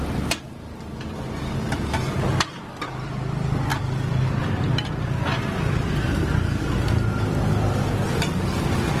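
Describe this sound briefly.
Street-food cooking on a large round steel griddle: metal spatulas scrape and clack against the pan, with several sharp clinks, as eggs, shrimp and noodles fry.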